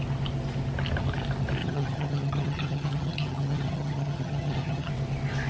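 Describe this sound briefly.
Close-up eating sounds: a woman biting and chewing a beef-tendon meatball (bakso urat) wrapped in noodles, with small wet mouth clicks and squishes, over a steady low hum.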